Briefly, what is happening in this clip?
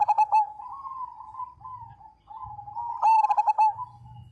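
Zebra dove (perkutut) cooing: a series of rolling coos.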